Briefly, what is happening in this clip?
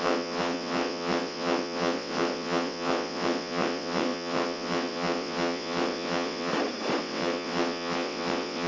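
Male magnificent riflebird in wing display.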